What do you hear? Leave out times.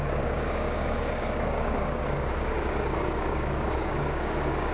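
Case 1107 EX single-drum roller's diesel engine running steadily under way, heard close up from on board.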